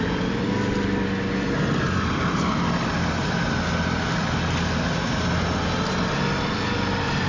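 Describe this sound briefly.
Large engine running steadily, its pitch shifting slightly now and then.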